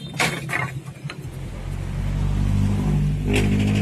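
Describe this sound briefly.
Pieces of scrap wood knocking and clattering against each other as they are picked out of a pile by hand.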